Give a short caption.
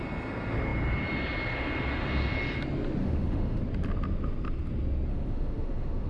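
Intercity coach bus driving at road speed.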